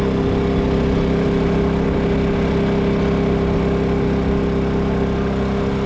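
Honda portable inverter generator running steadily: an even engine hum with a clear, unchanging pitch.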